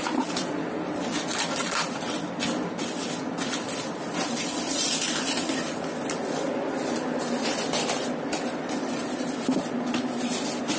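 Plastic cling wrap crinkling and rustling as it is pulled from its box and pressed down over and around a round metal cake pan, with many small scattered crackles and a longer rustle about halfway through.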